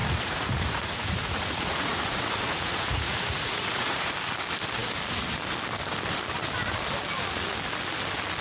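Steady rain falling on a wet, puddled courtyard: an even hiss of drops on water and mud.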